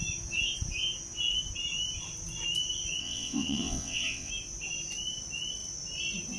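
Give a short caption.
A mother goat giving a few short, low bleats to her newborn kids, over the steady rapid chirping of insects.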